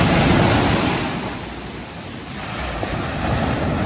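Ocean surf breaking at the water's edge: a wave crashes and its foam rushes up the sand, easing off about two seconds in before the next wash swells again.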